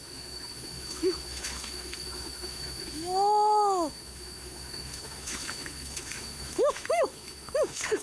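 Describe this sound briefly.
Shallow muddy stream trickling and splashing as hands dig into the wet mud of its bank. A woman's short wordless exclamations rise and fall over it.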